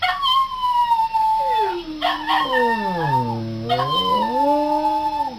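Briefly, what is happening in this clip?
A dog howling. Early on the calls are shorter and waver up and down in pitch.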